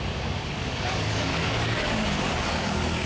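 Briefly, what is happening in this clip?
Street traffic passing close by.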